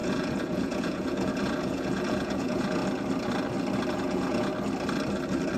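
Drill press running steadily while a center drill cuts into the head of a padlock case rivet.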